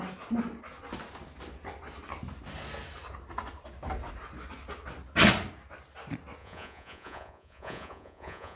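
A dog panting, with one sharp sneeze about halfway through, set off by dust in the barn.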